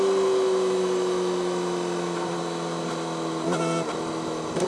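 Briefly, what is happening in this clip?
Yamaha YZF-R6 inline-four engine through an Akrapovic megaphone slip-on exhaust, running under way.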